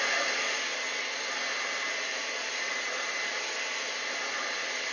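Handheld hair dryer blowing steadily, held close over wet acrylic paint to dry it: an even rush of air with a faint high whine.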